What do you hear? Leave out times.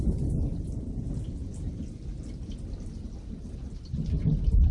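Rolling thunder over falling rain.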